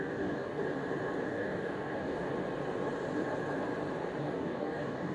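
Steady whir of an EPE foam sheet extrusion line running, dominated by its centrifugal cooling blower at the extruder head: an even rushing hiss with a faint steady whine on top.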